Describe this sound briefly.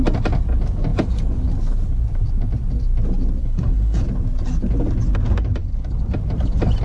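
Rover 220 Coupe rolling slowly across a rough gravel car park, heard from inside the cabin: a steady low rumble with tyres crunching and a constant scatter of stones popping and clicking.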